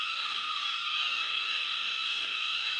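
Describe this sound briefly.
Belt grinder running with a steel knife blade pressed against its abrasive belt: a loud, steady grinding hiss with a high whine.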